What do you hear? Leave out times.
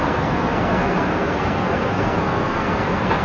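Downtown city traffic heard at a distance from a rooftop: a steady, unbroken wash of road noise with a faint steady hum running through it.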